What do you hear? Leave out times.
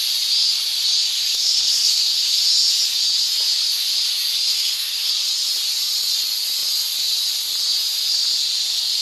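Cicadas singing in a dense, steady chorus: one continuous buzz, with a higher buzz above it that comes and goes.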